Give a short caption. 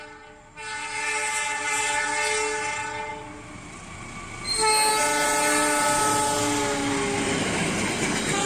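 Diesel locomotives of passenger trains sounding long multi-note horn blasts several times, with the rumble and wheel clatter of the passing trains between them. Each piece breaks off suddenly where the next one begins.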